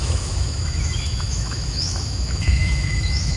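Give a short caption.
Outdoor ambience.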